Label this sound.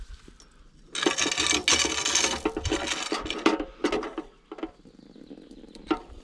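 weigh sling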